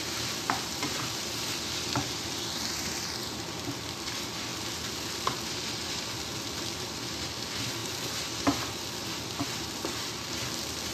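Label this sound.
frying pan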